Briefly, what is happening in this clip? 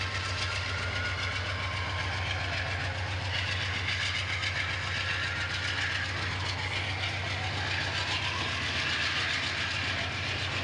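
Amtrak passenger train departing.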